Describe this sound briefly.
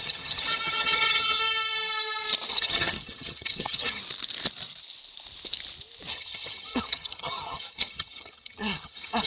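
Helmet-camera audio of a downhill mountain bike running fast over a rocky dirt trail: a constant rush of wind and the rattle of the bike over stones.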